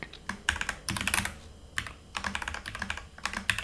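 Typing on a computer keyboard: runs of quick keystrokes in short bursts with brief pauses between them.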